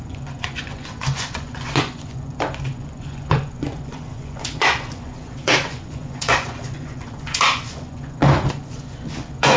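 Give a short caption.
Upper Deck The Cup hockey card tins being handled and opened: irregular clicks, taps and knocks of the metal tins and their packaging, with short scraping and rustling stretches as the contents are slid out.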